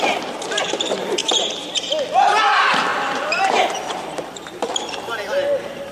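Soft tennis rally in an indoor hall: several sharp pocks of the rubber ball off rackets and the court. Loud shouting breaks out about two and a half seconds in.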